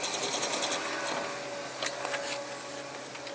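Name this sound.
ratchet wrench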